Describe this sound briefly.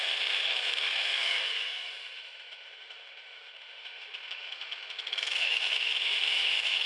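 Husqvarna chainsaw cutting wood at full throttle, its engine pitch dipping briefly as the chain bites.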